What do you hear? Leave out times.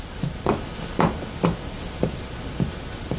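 A small wooden block knocking and pressing on an MDF board, pushing rubber screen-door gasket down into its routed groove.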